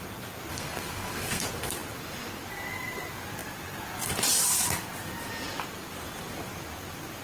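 Handwork at a bead-embroidery frame: a couple of light clicks about one and a half seconds in, then a short scratchy rustle about four and a half seconds in as the hand draws the thread and moves over the taut fabric.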